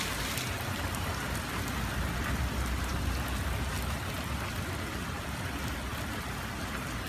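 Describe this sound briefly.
Steady rain falling on pavement and puddles, an even hiss throughout.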